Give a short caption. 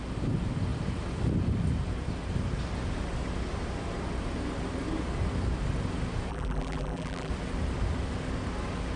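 Horn of an approaching SEPTA electric commuter train sounding for the grade crossing. It gives several separate chord blasts that get louder as the train nears.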